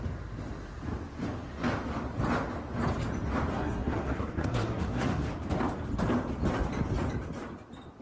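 Car tyres running over the deck panels and joints of a steel-truss Bailey bridge: a low rumble with a dense run of irregular knocks and rattles, easing off near the end.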